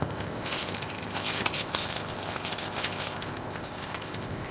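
Small plastic bag holding a pair of earphones rustling as it is handled and pulled open, a crackle of fine clicks starting a little under a second in.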